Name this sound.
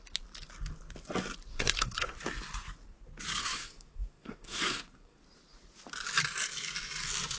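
trowel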